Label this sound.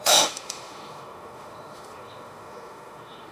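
air rifle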